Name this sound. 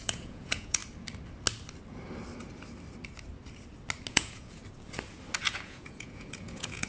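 building bricks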